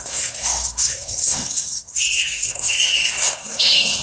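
Hands rubbing a sugar-and-oil scrub over the skin, a soft gritty scratching made of many short strokes. A few faint high chirps come in about halfway through.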